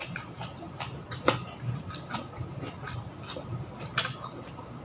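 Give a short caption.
A person chewing a mouthful of chicken adobo and rice close to the microphone: soft, irregular mouth clicks and smacks, a few of them sharper.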